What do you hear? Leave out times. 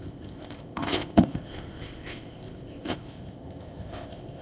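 Plastic toy animal figures knocking and clattering against each other and the box as they are rummaged through by hand: scattered sharp knocks at irregular intervals.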